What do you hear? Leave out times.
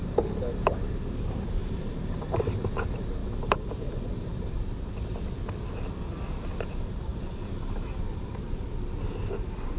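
Road traffic at a city intersection: a steady low rumble of cars passing.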